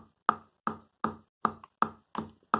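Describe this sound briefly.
A stone pestle pounding black pepper and cumin seeds in a small stone mortar.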